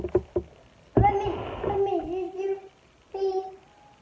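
A few small clicks as two people drink, then a drawn-out, wavering closed-mouth 'mmm' from a woman reacting to the taste of the drink, with a second short one near the end.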